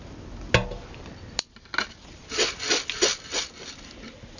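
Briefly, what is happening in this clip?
Water poured from a watering can onto the hot char in a TLUD gasifying stove, hissing and sizzling as it flashes to steam: the fire is being quenched to save the biochar.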